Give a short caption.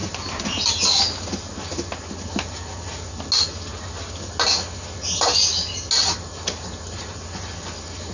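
Hand screwdriver turning screws back into the plastic housing of a twin-tub washing machine's wash gearbox: irregular clicks and short scratchy scrapes, some in quick clusters, over a faint steady low hum.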